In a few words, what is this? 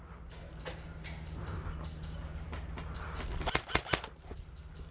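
airsoft gun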